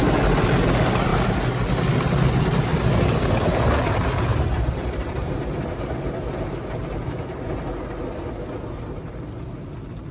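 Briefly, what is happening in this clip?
Automatic car-wash machine's rotating brushes scrubbing the car with water, heard from inside the cabin.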